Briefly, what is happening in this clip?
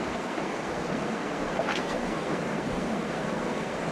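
Shallow stony stream running over a riffle: a steady rush of flowing water.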